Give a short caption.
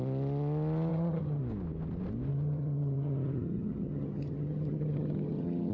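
2008 Yamaha R1's inline-four engine heard from on board while riding.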